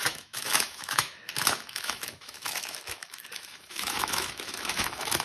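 Clear cellophane packaging crinkling in irregular bursts as it is pulled open, with stiff paper and card sheets rustling as they slide out of the bag; the rustle turns steadier from about three and a half seconds in.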